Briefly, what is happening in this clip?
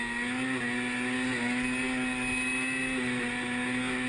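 Snowmobile engine running hard through deep powder snow.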